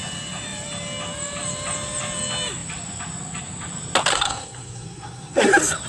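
Small electric motor and propeller of a foam RC plane running with a steady whine that wavers a little in pitch, cutting off abruptly about two and a half seconds in. Then come two short scraping knocks as the plane comes down on hard dirt, the second one louder, near the end.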